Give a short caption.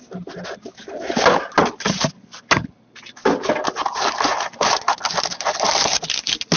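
A cardboard box of hockey cards being handled and opened, with taps and scrapes.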